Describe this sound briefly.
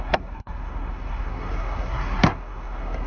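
Car doors and interior trim being handled in a convertible: scattered knocks and clicks.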